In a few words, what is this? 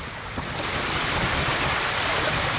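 ocean waves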